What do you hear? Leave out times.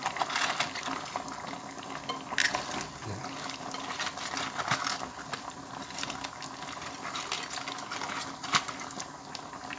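Pot of broth simmering with faint bubbling, while vegetables are dropped in, giving a few short clicks and soft splashes.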